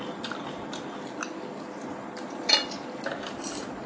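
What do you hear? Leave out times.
Eating by hand: chewing, and fingers squishing and mixing rice and curry on a plate, with scattered small clicks against the plate.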